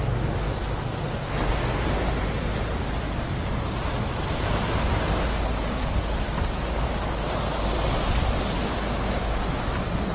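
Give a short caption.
Small sea waves washing against a seawall and rocky shore, mixed with steady wind rumbling on the microphone.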